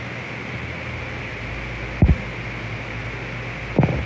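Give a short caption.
Handling bumps on a phone's microphone as it is held and moved.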